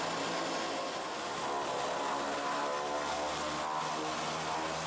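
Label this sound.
propeller aircraft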